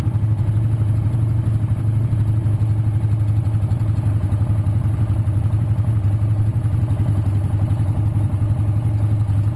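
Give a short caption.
Motorcycle engine running at a low, steady pace, a deep even drone heard from on the bike as it rolls slowly along.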